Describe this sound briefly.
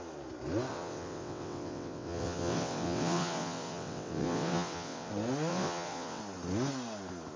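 Chainsaw engine revved in repeated short bursts.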